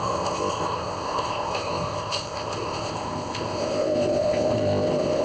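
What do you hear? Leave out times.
Induction hob humming as it heats a pan of oil.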